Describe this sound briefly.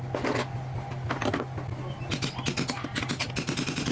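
Hammer striking a steel punch held against a car door check's metal arm clamped in a bench vise, sharp metallic taps coming in quick runs and single blows, driving out the retaining clip. A steady low hum lies under the taps.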